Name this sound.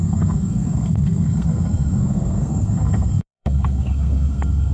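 rumble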